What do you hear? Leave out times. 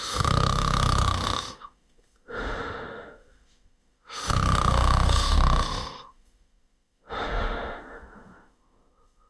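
A person snoring.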